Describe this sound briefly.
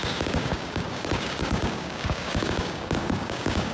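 Aerial fireworks going off in a dense, rapid barrage of bangs and crackling.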